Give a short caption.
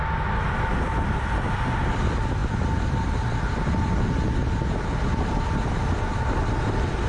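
Wind rushing over the microphone of a camera on a road bike moving at around 25 mph, a loud steady roar, with a thin steady whine running through it.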